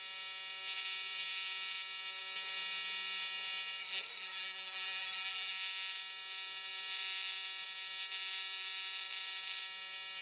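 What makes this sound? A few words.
welding arc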